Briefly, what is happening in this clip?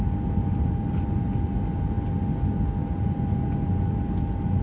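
Steady in-flight cabin noise of an Airbus A320 heard from a window seat beside the engine: a dense low rumble of engines and airflow with a steady whining tone on top.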